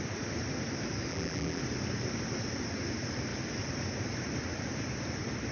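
Steady outdoor background noise, a rushing sound with a constant high hiss over it and no distinct events.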